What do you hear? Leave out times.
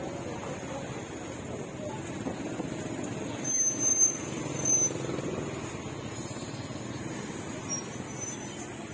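Busy market street ambience.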